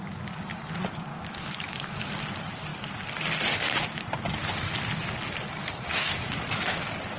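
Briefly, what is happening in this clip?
A few footsteps crunching and rustling in dry pine needles and leaves.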